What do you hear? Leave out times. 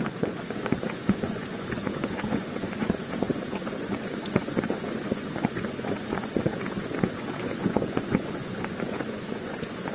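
Heavy monsoon rain falling steadily: a dense hiss with many separate drops ticking close by.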